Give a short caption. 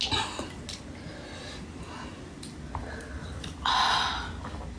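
Close-up mukbang eating sounds of panipuri and chatpate.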